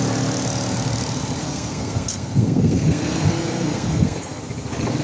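Engine of a custom CB-style Honda Tiger motorcycle, an air-cooled single-cylinder four-stroke, running steadily at idle. The sound swells and wavers briefly about halfway through.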